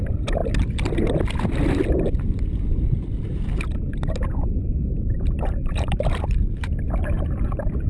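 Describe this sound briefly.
Water sloshing and splashing in irregular bursts over a steady low rumble.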